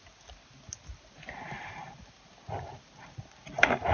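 Sticky slime being stretched and pressed by hand in a plastic container: a run of soft squelches and sticky clicks, loudest near the end.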